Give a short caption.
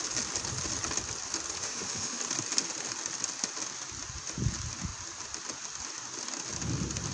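Steady rain falling, with the patter of individual drops.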